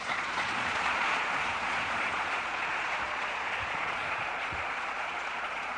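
Audience applauding, steady at first and slowly dying away near the end.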